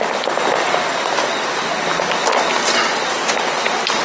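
Footsteps through woodland undergrowth, with irregular short crackles of twigs and leaves underfoot and one louder crunch about two and a half seconds in.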